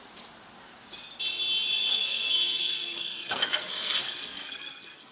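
Tram wheels squealing on the rails: a loud, high, steady squeal that starts suddenly just over a second in and fades near the end. A sharp knock comes about three and a half seconds in.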